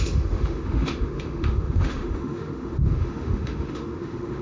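Handling noise from a metal SABRE M20 blaster chassis being lifted, turned and set back down on a work mat: scattered light clicks and knocks, with a dull thump about three seconds in.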